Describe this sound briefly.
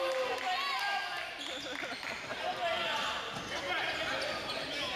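A basketball bouncing on a hardwood gym floor, under players' indistinct shouts and chatter in a large, echoing gym.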